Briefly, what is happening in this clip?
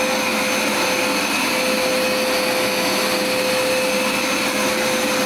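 Hoover SmartWash upright carpet washer running steadily, its motor giving a constant whine over the rush of suction.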